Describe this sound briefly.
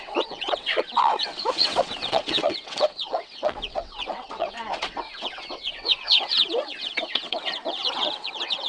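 A flock of chickens clucking, with many short, quick high calls packed densely over lower clucks.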